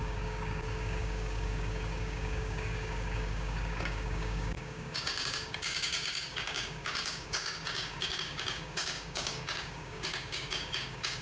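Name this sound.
engine bolts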